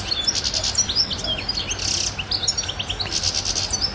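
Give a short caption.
European goldfinch singing: a long run of rapid, high twittering phrases with short pauses between them.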